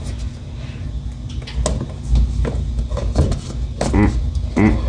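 Cardboard box being worked out of tight clear plastic packaging, with faint scraping and rustling, then three short grunts of effort from a man in the last two seconds.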